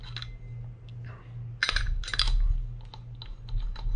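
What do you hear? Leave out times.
Irregular small clicks and metallic clinks of parts and tools being handled on a Penn Spinfisher 750SS spinning reel during its rebuild, over a steady low hum.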